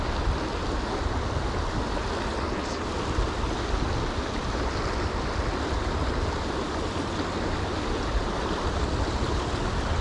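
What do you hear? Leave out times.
River water rushing steadily, a dense even hiss.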